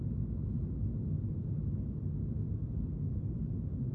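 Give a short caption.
Cabin noise of a Boeing 737-900ER taxiing, heard inside near the wing: a steady low rumble from its two CFM56-7B engines at taxi power and the wheels rolling over the taxiway.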